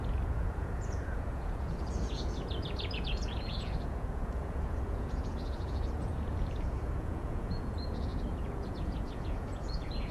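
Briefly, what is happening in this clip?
Small songbirds chirping in several short, quick phrases of high notes, over a steady low rumble of outdoor background noise.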